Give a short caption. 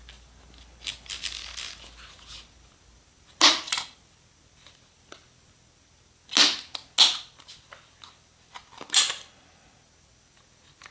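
Canon EOS R6 camera being handled and operated.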